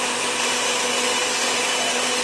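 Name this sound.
machine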